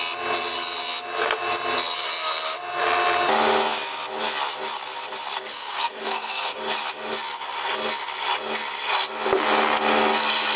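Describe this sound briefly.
Wood lathe spinning a wooden blank while a hand-held turning gouge cuts it: a continuous scraping hiss of shavings over the lathe's steady hum.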